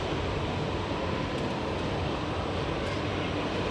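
Steady background din of a busy exhibition hall: a constant wash of crowd chatter and hall noise, with no single sound standing out.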